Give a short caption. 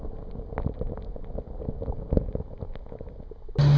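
Water sloshing and gurgling around a camera dipped into a lake, with a few splashy clicks as it goes in and muffled knocks while it is under.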